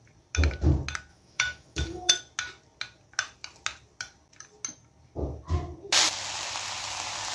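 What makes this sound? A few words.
frying pan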